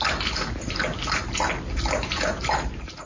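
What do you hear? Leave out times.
A dog lapping water from a bowl.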